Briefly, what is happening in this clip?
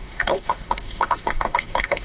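Solar electric fence energiser crackling irregularly, like electrical arcing.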